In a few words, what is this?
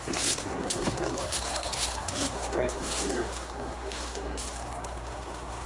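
voices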